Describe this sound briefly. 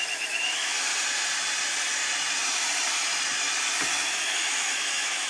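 Power drill spinning a Pork N Pull shredder attachment through a cooked beef roast, a steady whirring as the meat is pulled apart.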